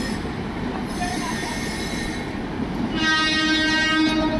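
Indian Railways LHB AC three-tier coaches rolling past with a steady rumble and a faint high wheel squeal in the first half. About three seconds in, a train horn sounds one steady note for about a second and a half, the loudest sound.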